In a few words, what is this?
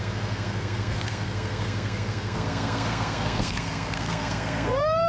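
chainsaw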